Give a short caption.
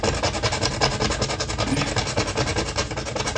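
A silver scratch-off sticker on a paper challenge card being scratched off with a small hand-held tool.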